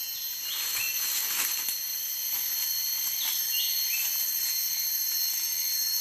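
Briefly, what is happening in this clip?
Forest insect chorus: a steady, high-pitched drone of several layered pitches.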